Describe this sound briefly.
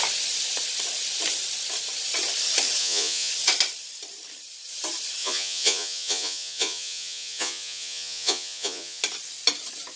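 Metal spoon stirring and scraping minced beef in a stainless steel skillet: many sharp clicks of spoon on pan over a steady sizzle.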